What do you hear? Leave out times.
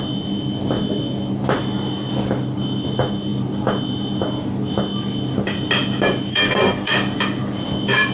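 Kitchen knife cutting through stacked, butter-brushed baklava pastry sheets in a glass pie dish: faint scattered clicks and crackles.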